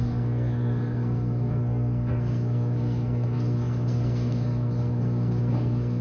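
Steady low electrical hum, one unchanging tone with fainter overtones above it, with a few faint clicks.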